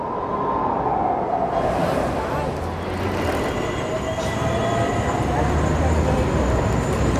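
Busy city street noise with a train rumbling, under a long squealing tone that slowly falls in pitch over several seconds. The noise fades in quickly at the start.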